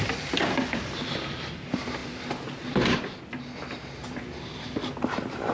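Footsteps and a house door being opened and shut, with one loud knock from the door about two and a half seconds in.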